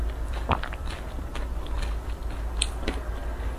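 Close-miked eating sounds: wet chewing and small mouth clicks while taking spoonfuls of thin porridge, with a steady low hum underneath.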